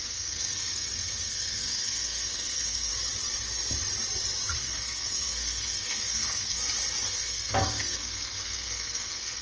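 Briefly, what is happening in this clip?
Kitchen faucet running steadily into a stainless steel sink.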